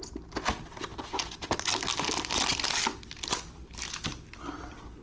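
Foil wrapper of a trading-card pack crinkling and crackling as it is handled and pulled out of its cardboard hobby box, with many small clicks and a dense stretch of crackling about two to three seconds in.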